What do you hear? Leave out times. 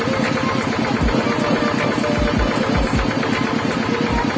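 Small motorised coconut grater running steadily as a coconut half is pressed against its spinning blade: a fast, even rattling motor noise.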